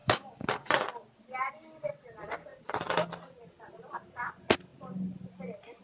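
Indistinct voices talking in short snatches, with a few sharp clicks or taps, one near the start and a single loud one about four and a half seconds in.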